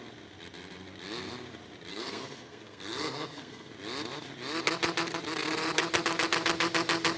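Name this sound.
car engine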